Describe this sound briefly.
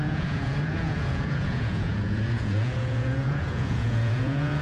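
A 1975 Arctic Cat Panther 440 snowmobile's two-stroke engine running under way, its pitch rising and falling again and again as the throttle is opened and eased.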